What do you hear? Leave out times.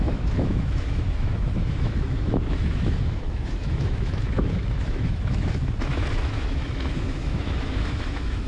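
Wind buffeting the microphone of a camera on a moving mountain bike: a loud, steady rumble, with scattered knocks and rattles from the bike running over rough trail.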